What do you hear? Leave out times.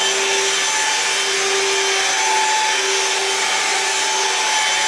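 Rotary polishing machine running steadily with its foam pad on car paint: a steady motor whine over a rubbing hiss.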